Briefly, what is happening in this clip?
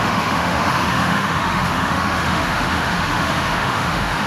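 John Deere 7530 tractor's six-cylinder diesel engine running steadily as the tractor drives across the field.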